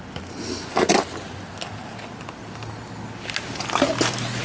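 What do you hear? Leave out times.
Handling noises from hands-on work with parts and hardware.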